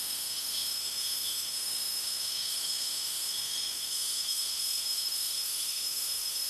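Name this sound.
vacuum cleaner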